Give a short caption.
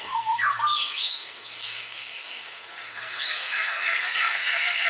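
Several tropical forest birds calling at once: chirps, quick trills and short rising whistles.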